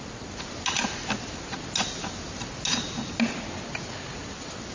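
Sharp metallic clicks and taps, about five of them spaced roughly a second apart, as a timing belt tensioner is fitted onto the engine and a wrench engages its fixing nut.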